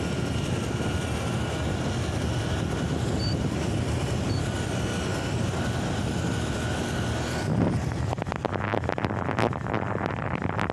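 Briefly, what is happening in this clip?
Steady ride noise of a vehicle travelling along a paved bridge road, with rushing wind on the microphone.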